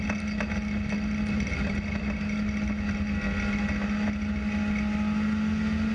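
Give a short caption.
Enduro race car's engine heard from inside the cockpit, held at high revs.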